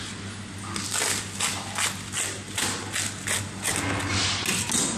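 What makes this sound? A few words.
knife cutting crust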